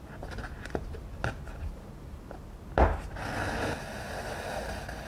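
Hand embroidery needle working through a taut stretched canvas: a few faint ticks as it is pushed in, a sharp pop about two and a half seconds in as it punches through, then the thread drawn through the canvas with a rasping hiss for a couple of seconds that fades near the end.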